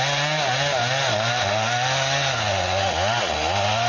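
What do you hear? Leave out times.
Two-stroke chainsaw cutting into a large tree trunk.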